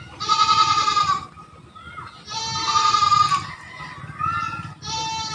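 Repeated quavering animal bleats, four calls, each about a second long.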